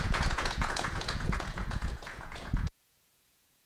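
A small audience applauding, the clapping thinning and dying down, then cutting off suddenly about three seconds in as the recording ends.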